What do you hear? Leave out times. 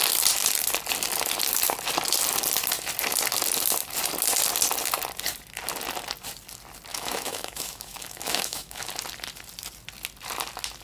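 Clear slime packed with bead add-ins being squeezed and kneaded by hand: a dense run of small wet clicks and crackles.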